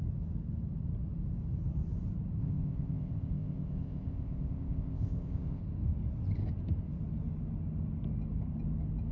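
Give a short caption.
Car driving in city traffic: steady low road and engine rumble.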